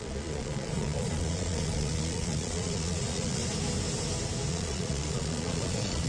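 Jet ski engine running under load to drive a flyboard, with the rush of its water jets; the sound grows louder about a second in.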